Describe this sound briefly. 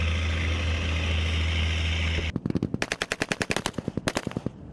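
Military automatic weapons firing in bursts, with single shots and rapid strings of shots following one another in quick succession. Several stretches of loud steady noise break in among them, one with a low hum under it.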